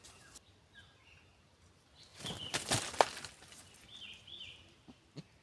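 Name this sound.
owl wings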